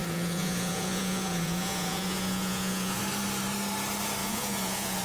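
Competition pulling vehicle's engine held at full throttle, a loud steady high-revving drone with heavy exhaust noise, cutting in abruptly at the start.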